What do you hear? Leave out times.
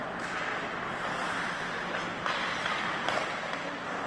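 Ice hockey play: a steady wash of rink noise with about half a dozen sharp cracks of sticks and puck scattered through.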